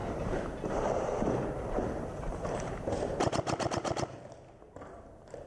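Systema PTW electric airsoft rifle firing a rapid full-auto burst of about ten shots in under a second, about three seconds in. Before it comes a dense, loud clatter of noise, and after it only a few faint clicks.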